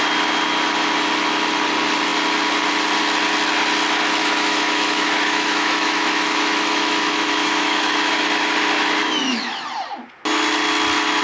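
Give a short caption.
Briggs & Stratton S1800 electric pressure washer running: a steady motor-and-pump whine under the hiss of the water jet.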